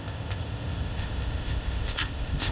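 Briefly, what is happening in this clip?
A few faint clicks and taps of hands reaching among engine-bay parts.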